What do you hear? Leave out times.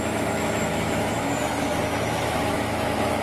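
Tractor engines running as a bogged-down tractor is towed out of mud.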